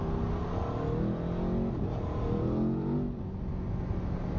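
Motorcycle engine revving, its pitch rising and then falling, over a steady rushing noise.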